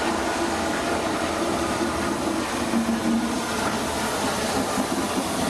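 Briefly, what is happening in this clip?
Rebuilt Bulleid Pacific steam locomotive 34052 moving slowly, with a steady hiss of steam and an even clicking of wheels over the rail joints.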